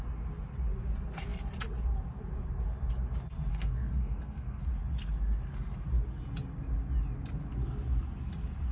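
Fork clicking and scraping against a takeout container of cheese fries, with paper-bag rustles, then mouth sounds of eating, over a steady low rumble in a car cabin.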